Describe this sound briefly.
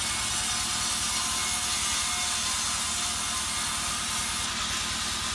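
Band saw resawing albasia boards into battens.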